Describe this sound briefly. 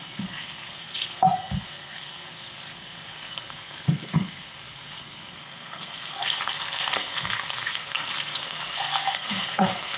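Stirring and frying in a nonstick frying pan with oil: scattered sharp knocks and scrapes against the pan over a low sizzle.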